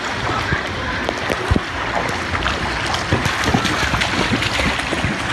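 Steady rush of water in a shallow wading pool with wind buffeting the microphone, broken by a few short sharp knocks.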